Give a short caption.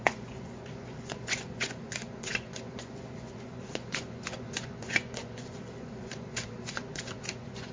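A tarot deck shuffled overhand-style in the hands: a run of quick, irregular soft card snaps.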